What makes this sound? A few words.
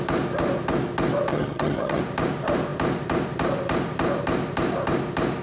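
power hammer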